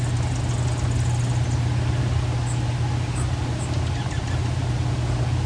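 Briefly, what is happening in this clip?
A steady low hum, the loudest sound throughout.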